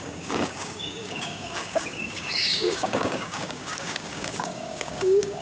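Silkie chickens scuffling: wings flapping and scattered rustles and scratches. A few short low clucks come near the end.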